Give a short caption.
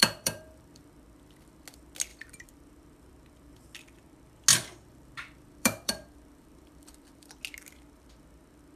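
Eggs cracked against the rim of a ceramic bowl: a handful of sharp clicks and knocks spread out, some coming in quick pairs.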